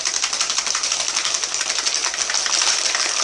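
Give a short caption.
Wire whisk beating egg, sugar and butter batter in a bowl by hand.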